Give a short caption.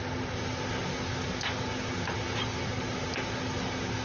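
A kitchen knife tapping now and then on a plastic cutting board as chicken livers are cut, over a steady hum and the bubbling of a sake, sugar and soy sauce mixture simmering in an aluminium saucepan on a gas flame.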